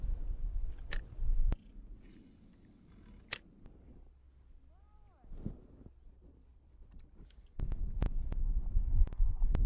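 Wind rumbling on the microphone in gusts at the start and again near the end, with a few sharp clicks of a spinning rod, reel and lure being handled in between.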